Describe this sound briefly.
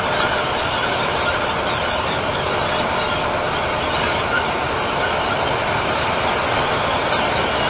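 Temsa Maraton coach driving at steady speed on a motorway: an even drone of engine and road noise with a steady whine, broken by several short hisses.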